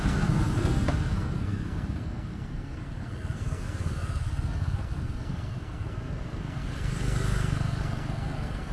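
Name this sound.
traffic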